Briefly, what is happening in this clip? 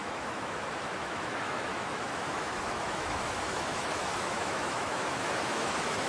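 Wind blowing through a field of tall grass, a steady rushing hiss that swells and eases in slow gusts.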